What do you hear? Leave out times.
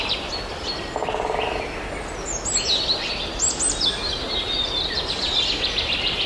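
Several songbirds singing in quick, chirping phrases over a steady low outdoor background rumble.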